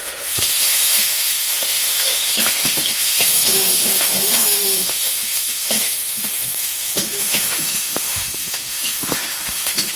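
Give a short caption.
Food sizzling in hot oil in a steel kadhai, with a metal spatula scraping and tapping against the pan as it is stirred.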